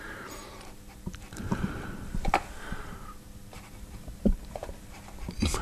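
A few scattered clicks and taps, typical of a computer mouse and keyboard being worked, over a faint steady hum.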